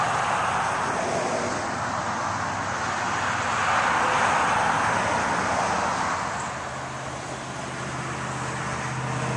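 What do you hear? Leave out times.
Road traffic.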